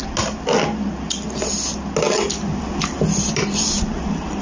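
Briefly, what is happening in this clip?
A metal fork scraping and clicking against a tray while it twirls and lifts noodles.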